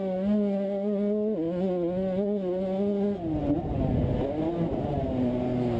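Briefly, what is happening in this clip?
1992 Honda CR125's single-cylinder two-stroke engine racing on a motocross track. It revs up and falls off again and again as the throttle opens and shuts and the gears change, with deeper drops to low revs a few times.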